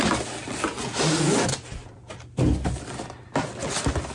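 Cardboard shoebox being handled and opened: a few sharp knocks and rubbing of cardboard, the loudest knock a little past halfway.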